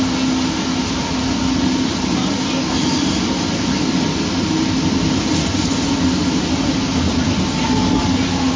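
Inside an Alstom Citadis Spirit light rail car running on the Confederation Line: a steady rumble of wheels on rail with a low hum. From about seven and a half seconds in, a faint whine slides down in pitch as the train slows for a station.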